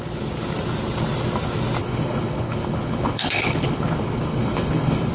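A pot of soup at a rolling boil, bubbling steadily, with a quick cluster of sharp metal clinks about three seconds in as a utensil knocks against the stainless steel pot.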